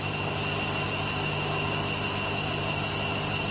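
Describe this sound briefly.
Hoover Dynamic Next front-loading washing machine spinning its drum at a steady speed, most likely the 400 rpm final spin of a delicates programme. It makes a steady motor whine over a low hum, with no pauses or changes in speed.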